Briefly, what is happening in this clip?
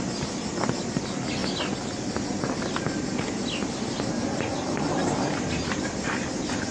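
Farmyard background: small birds giving scattered short, falling chirps over a steady high insect buzz, with a few faint clicks and rustles.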